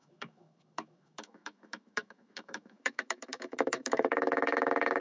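Kinetic sand crackling as a wooden rod presses chunks of it down into a glass. Scattered faint crackles at first, growing into a dense, louder, fast crackle from about three seconds in as the sand is squashed flat.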